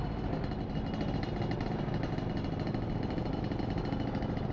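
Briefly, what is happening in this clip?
Motorcycle engine running under way, with wind rush on the microphone.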